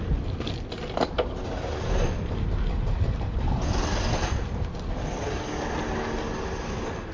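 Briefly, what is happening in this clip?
Wind rumbling on a chest-mounted action camera's microphone while riding a road bike, with scattered clicks and rattles from the bike on the street surface.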